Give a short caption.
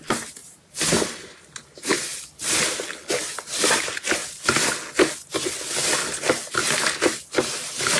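Hands squeezing and kneading thick, crumbly slime, giving a dense crackling and squishing that grows busier and louder.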